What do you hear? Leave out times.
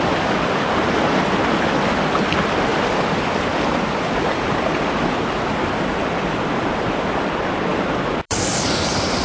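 Fast mountain creek rushing over rocks and a small cascade.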